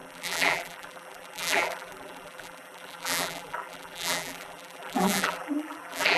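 Kitchen knife slicing peeled apples into thin slices on a wooden cutting board: separate knocks of the blade on the board, about one a second, the last one the loudest.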